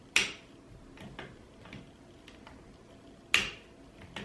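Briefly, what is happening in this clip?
Small clicks and taps of rifle parts being handled as a fitting is unscrewed and worked off the front of a Benjamin Armada air rifle's forearm.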